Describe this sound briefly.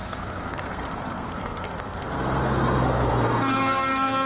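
Heavy trucks driving past, engines running and tyres hissing on a wet road.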